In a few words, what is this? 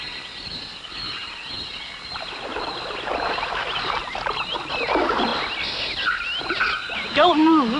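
birds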